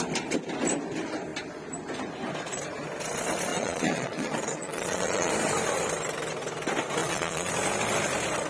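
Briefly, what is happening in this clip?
Diesel tractor engine of a Mahindra 575 DI running as it pulls a trolley loaded with soil.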